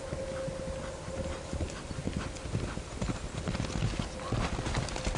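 A horse's hooves drumming on grass at a canter, getting louder as it comes close, with the heaviest thumps about three and a half to four and a half seconds in.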